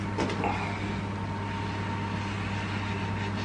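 Steady low appliance hum with a faint thin whine above it, and a soft knock about half a second in as a glass beer mug is lifted.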